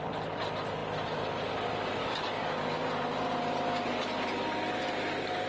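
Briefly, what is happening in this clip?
Compact diesel tractor engine running steadily while the tractor drives close past, pushing snow with a front plow.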